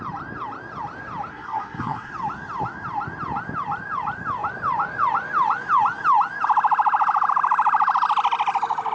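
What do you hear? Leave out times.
Ambulance siren passing close by.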